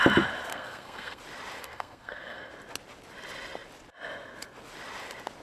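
Small pieces of sports tape being handled between the fingers, with faint clicks and rustles. A louder noisy burst opens the sound, and soft breaths through the nose come and go about every second and a half.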